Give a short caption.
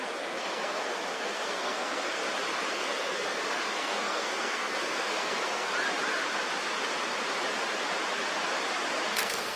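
Mountain stream rushing over rocks.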